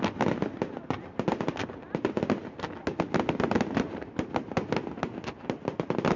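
Fireworks display: a dense, rapid barrage of aerial shells and crackling stars going off, many sharp bangs and pops a second with no let-up.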